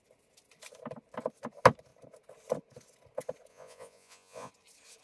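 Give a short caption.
Gloved hands working a stiff new rubber tyre onto an 8.5-inch e-scooter wheel rim: scattered short rubbing and knocking sounds as the bead is pushed over the rim edge.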